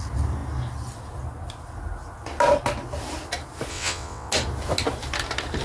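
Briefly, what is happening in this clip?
Scattered sharp clicks and knocks of hand work on a timber bench frame over a low steady hum.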